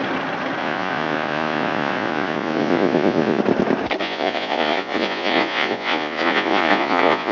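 An early open motor car's engine runs with a steady rattle as it drives off. From about four seconds in, a group of galloping horses takes over with a loud, irregular clatter of hoofbeats on a dirt road.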